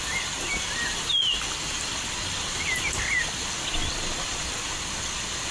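Birds chirping faintly, a few short calls over a steady hiss, from a played-back relaxing nature-sounds recording of a forest stream.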